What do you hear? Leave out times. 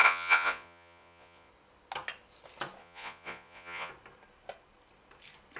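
Stone pestle pounding sliced aromatics to a fine paste in a stone mortar: a few scattered knocks.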